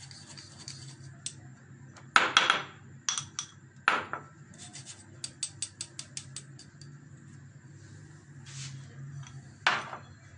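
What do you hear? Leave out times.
Gram flour being sifted through a metal mesh sieve: a soft dry rubbing as the flour is worked through the mesh, broken by a few sharp knocks and a quick run of light taps as the sieve is struck to shake the flour through.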